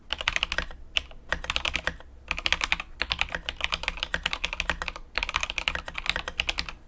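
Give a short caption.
Fast continuous typing on a Krux Atax Pro mechanical keyboard fitted with Gateron Yellow Pro linear switches and lubed stabilizers: a dense run of keystroke clacks, with a few brief pauses.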